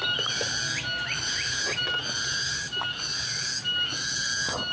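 Dense chorus of forest insects: a high buzzing that swells and dips about once a second, with steady high whistling tones and short sliding notes woven through it. A few sharp snaps and rustles of vegetation cut in as someone pushes through the undergrowth.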